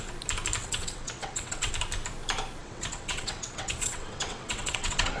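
Typing on a computer keyboard: a run of quick, irregular keystrokes that begins a moment in.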